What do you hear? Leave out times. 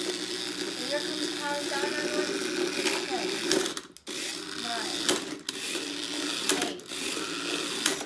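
Small electric motors of toy remote-control battle robots whirring steadily as they drive and shove each other, with scattered plastic clicks and knocks from their bumping.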